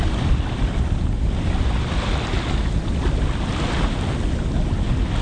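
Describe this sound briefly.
Wind buffeting the microphone with a heavy rumble aboard a sailboat under way at sea, over the rush of water along the hull. The noise swells and eases in gusts.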